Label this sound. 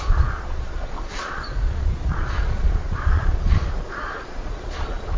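crow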